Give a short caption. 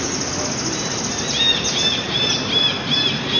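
A bird calling over outdoor background noise: a high, fast buzzy trill.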